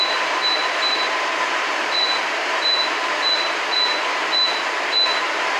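JHS 12,000 BTU portable air conditioner running with a steady fan hiss. Short, faint, high beeps repeat about every half second as its timer setting is stepped up from the remote.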